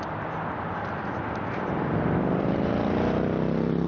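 Steady highway traffic noise. About halfway through, a passing truck's engine grows louder, rising slightly in pitch, then cuts off suddenly.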